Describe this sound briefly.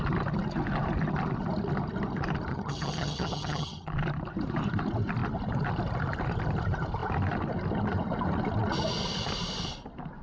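Scuba diver breathing on a regulator, heard underwater.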